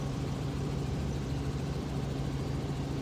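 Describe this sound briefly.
Helicopter in level flight heard from inside the cabin: a loud, steady rotor and engine sound with a strong low hum and its overtones, unchanging throughout.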